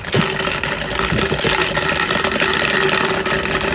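Plastic push-down spinning top toy spinning after its plunger is pressed, with a faint steady whir and the balls inside the dome rattling and clicking, plus a few sharper clicks.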